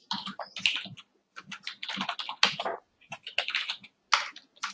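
Typing on a computer keyboard: keys clicking in quick, irregular runs with short pauses between them.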